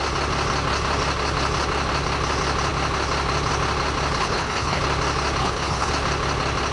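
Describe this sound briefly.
Chainsaw running at high revs and cutting wood.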